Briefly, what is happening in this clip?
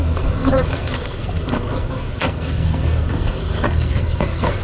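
Honeybees buzzing around an open hive, a low hum that swells and fades as bees fly close, broken by a few sharp clicks.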